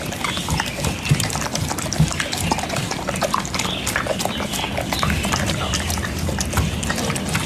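A chocolate Labrador chewing and licking a whole red dragon fruit: an irregular run of wet smacks, squelches and clicks from its mouth.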